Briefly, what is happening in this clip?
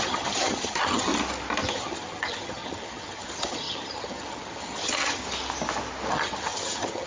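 Handling noise: scattered rustles, clicks and knocks of plastic, foam and cardboard being moved about by hand.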